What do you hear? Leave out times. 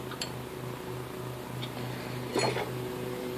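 A few faint metallic ticks and taps.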